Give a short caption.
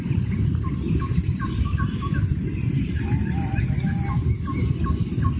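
Waterside countryside ambience: many small birds chirping in short calls and a steady high insect buzz, over a constant low rumble.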